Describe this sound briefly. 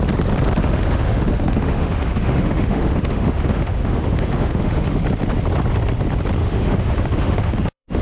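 Wind rushing over the microphone of a Royal Enfield Himalayan 411 motorcycle riding at speed, with its single-cylinder engine and tyre noise underneath.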